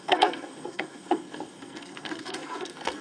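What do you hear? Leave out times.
Screwdriver turning a small screw into the plastic end cover of a Toyota sewing machine: irregular small clicks and scrapes of metal on screw and plastic.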